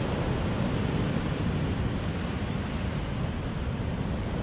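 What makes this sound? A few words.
ocean surf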